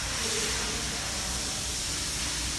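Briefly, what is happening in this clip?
Steady rush of air from the ventilation of an underground car park, an even hiss with no breaks.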